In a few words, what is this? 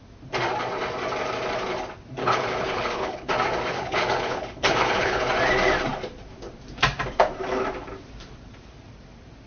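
sewing machine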